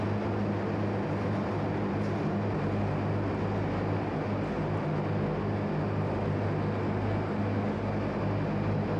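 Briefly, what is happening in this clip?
Olive oil mill machinery running steadily inside the factory: a loud, even mechanical drone with a constant low hum.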